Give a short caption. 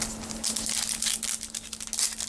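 Trading-card pack wrapper crinkling and tearing as it is ripped open by hand.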